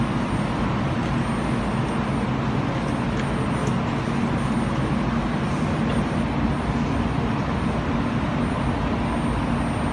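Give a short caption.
Taiwan High Speed Rail 700T trainset standing at the platform, its onboard equipment giving a steady low hum and rumble that does not change.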